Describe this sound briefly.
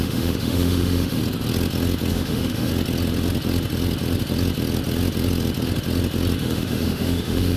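1989 Jeep Cherokee XJ's 4.6-litre inline-six idling steadily.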